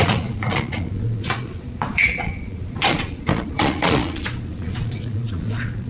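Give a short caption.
Plastic cups knocking and clattering against a dishwasher's wire top rack as they are set in, in scattered short clicks and knocks, over a steady low hum.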